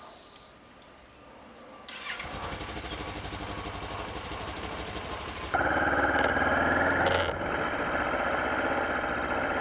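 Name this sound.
motorcycle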